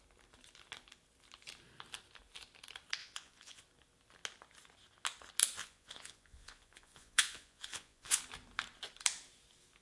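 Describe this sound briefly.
Plastic zipper bag rustling and crinkling as hands fill it with peeled eggs and marinade, press the air out and seal it.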